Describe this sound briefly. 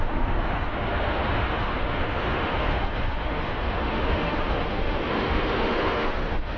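Boeing 747-400 airliner touching down and rolling out on the runway, its four General Electric turbofan engines running with a loud, steady jet noise.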